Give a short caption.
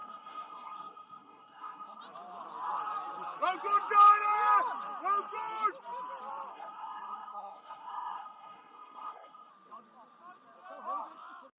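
Voices on and around an outdoor football pitch.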